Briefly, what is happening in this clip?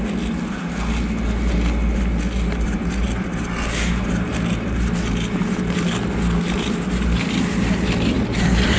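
Riding a Riblet fixed-grip double chairlift: a steady low mechanical rumble from the moving chair and haul rope.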